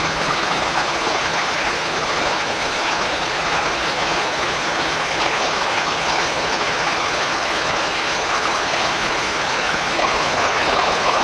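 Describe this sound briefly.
Steady rushing hiss of an airliner flight deck with a faint steady low hum underneath, from the air conditioning and the idling aircraft.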